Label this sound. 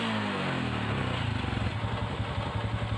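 motorcycle engine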